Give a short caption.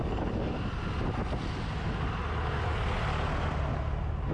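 A vehicle running steadily, with heavy wind noise on the microphone.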